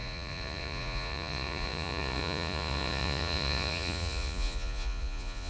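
Loaded tipper truck's diesel engine running as the truck drives past close by, getting louder up to about three and a half seconds in and then fading as it moves away.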